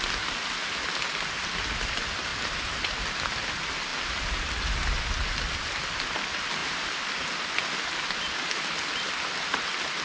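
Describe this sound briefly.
Steady heavy rain falling on lake water and leaves, with scattered sharp drop ticks.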